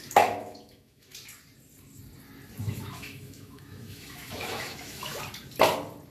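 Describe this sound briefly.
Sewage water sloshing and splashing as gloved hands work through it at the bottom of a manhole.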